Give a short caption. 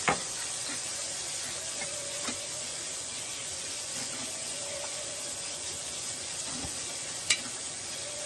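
Ribeye steak frying in a pan: a steady sizzling hiss, with several sharp clinks of utensils and dishes scattered through it.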